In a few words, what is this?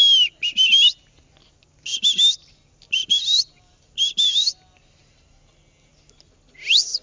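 whistle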